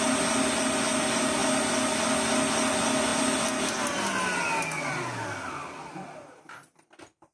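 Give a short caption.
Electric stand mixer running with a wire whisk, beating an egg batter.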